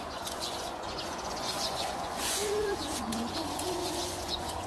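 A dove cooing in the background: a few low, held notes with one step down, a little over halfway through. Soft rustling of feet moving through grass runs underneath.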